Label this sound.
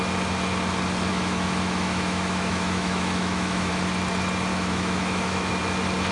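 sawmill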